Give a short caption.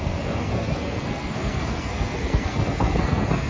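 Rough surf breaking and washing onto a sandy beach, a continuous rushing that swells and eases, with wind buffeting the microphone and adding a low rumble.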